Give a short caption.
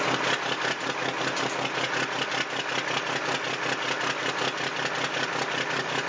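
Cummins L10 inline-six diesel running at the exhaust stack, its exhaust pulses plainly separate at idle.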